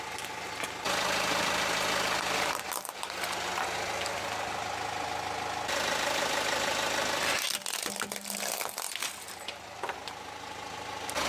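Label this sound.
crushing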